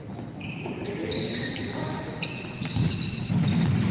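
Basketball play on a hardwood gym floor: sneakers squeaking sharply over and over as players cut and stop, with a ball bouncing and feet thudding. The action grows louder near the end.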